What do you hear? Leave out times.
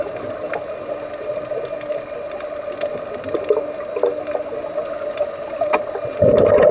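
Scuba regulator breathing underwater.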